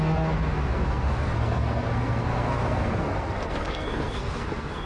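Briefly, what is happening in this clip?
A car passing by on the street.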